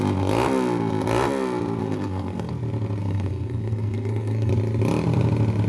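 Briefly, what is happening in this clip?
Built Honda underbone motorcycle's four-stroke single (56 bore, grind cam, stroker crank) running through an open Noo Lamluka racing exhaust, idling and revved up and back down several times, with sharp cracks scattered throughout.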